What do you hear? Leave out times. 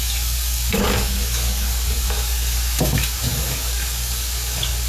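Frozen mixed vegetables (broccoli, cauliflower, carrots) sizzling faintly in butter and oil in a nonstick pan while a wooden spoon stirs them. There are occasional soft knocks of the spoon against the pan.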